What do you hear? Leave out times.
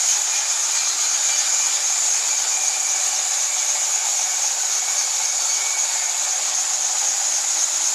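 Sawmill band saw running steadily and cutting lengthwise through a coconut palm log on its carriage: a loud, unbroken machine noise with a steady high whine.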